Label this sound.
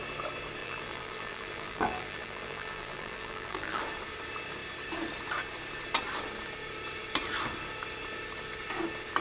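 stirring pot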